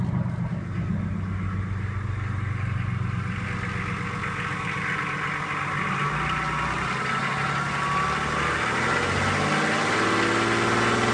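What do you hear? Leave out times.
Turbocharged inboard marine diesel engine running steadily.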